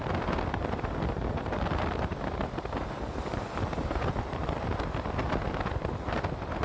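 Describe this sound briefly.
Steady wind rushing over the microphone of a camera travelling along a road at speed, mostly low-pitched, with no break.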